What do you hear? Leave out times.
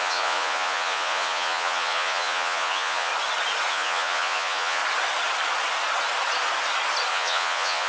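Steady, even hiss of water, with birds chirping in three short runs of quick high notes.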